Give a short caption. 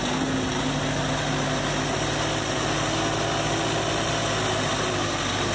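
The 82 hp FPT diesel engine of a Case SR220 skid steer loader running under load as the machine drives and turns.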